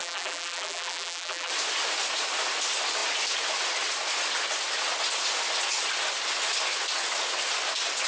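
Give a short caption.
Steady rain shower falling: an even hiss with many sharp ticks of single drops landing close by.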